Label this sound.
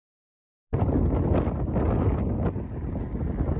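wind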